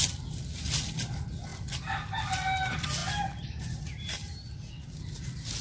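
A rooster crows once near the middle, a single call of about a second and a half.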